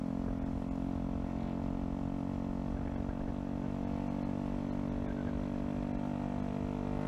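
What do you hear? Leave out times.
A 2013 Yamaha YZF-R125's 125 cc single-cylinder four-stroke engine accelerating through the gears.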